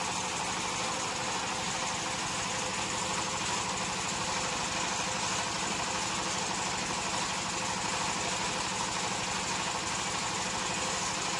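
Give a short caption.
Cement brick-making machine with its pan mixer running: a steady, unbroken mechanical drone.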